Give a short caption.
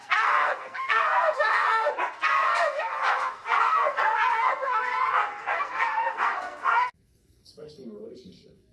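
A husky howling and yowling in a long run of wavering calls, rising and falling in pitch one after another with only short breaks.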